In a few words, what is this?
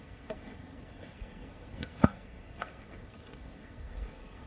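cricket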